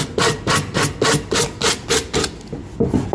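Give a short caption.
Folded sandpaper rubbed by hand over the edges of a pine box to round them over.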